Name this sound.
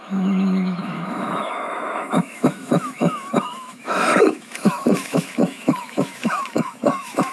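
wheezing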